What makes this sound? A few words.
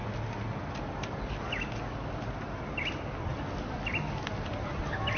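bird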